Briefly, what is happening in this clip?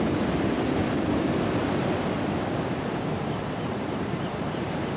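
Ocean surf breaking.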